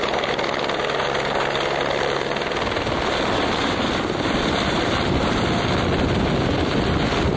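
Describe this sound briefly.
Eurocopter AS350 A-Star helicopter coming in to land. It begins as a steadier pitched hum of rotor and turbine.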